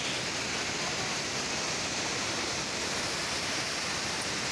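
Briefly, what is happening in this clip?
Steady rush of the Narmada river plunging over Dhuandhar Falls, an even unbroken noise of falling and churning water.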